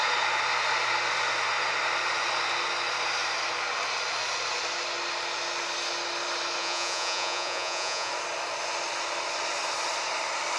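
Boeing 747-400's jet engines running steadily at low thrust as the airliner taxis past, a constant whine and rush of jet noise with a faint steady hum under it.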